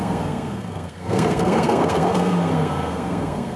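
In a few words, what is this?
car exhaust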